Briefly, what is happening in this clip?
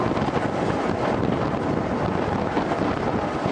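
Steam locomotive running along the line, with the steady running noise of wheels and track heard from right behind the engine.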